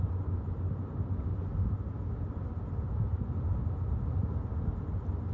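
Deep, steady rumble of the Lobo Marinho passenger ferry's engines as the ship comes slowly in to berth.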